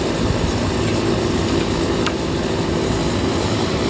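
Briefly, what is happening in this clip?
Steady outdoor background noise.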